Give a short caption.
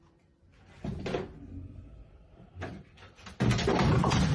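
A white plastic box tipping off a washing machine with a cat.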